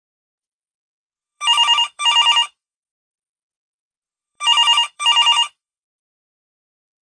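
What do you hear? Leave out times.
Telephone ringing in a double-ring pattern.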